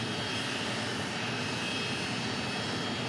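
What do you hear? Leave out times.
Dassault Falcon 50's Honeywell TFE731 turbofan engines running steadily on the ground: a constant jet rush with a high whine.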